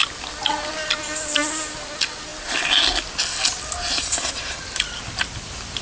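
Someone eating grilled fish with the fingers: chewing and lip-smacks with many small sharp clicks. An insect buzzes close by in short, wavering runs.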